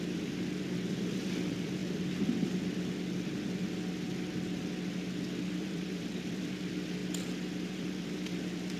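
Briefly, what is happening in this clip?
Steady low hum made of two constant tones, with a faint hiss over it, unchanging throughout; a few faint clicks now and then. No speech: room tone of a quiet hall.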